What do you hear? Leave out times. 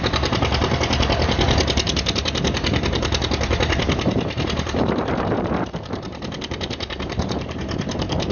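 Antique John Deere two-cylinder tractor engine working hard under load as it drags a weight-transfer pulling sled, building and holding a heavy steady pull.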